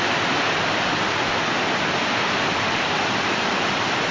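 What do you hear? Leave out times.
Wentworth Falls, a waterfall cascading down tiers of rock, giving a steady, even rush of water.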